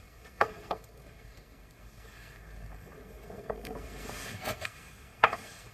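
A few sharp knocks: two close together about half a second in and a louder one near the end, with soft rubbing and rustling in between.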